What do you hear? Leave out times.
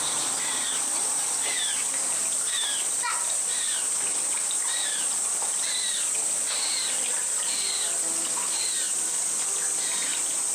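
Steady high-pitched drone of summer insects, most likely cicadas.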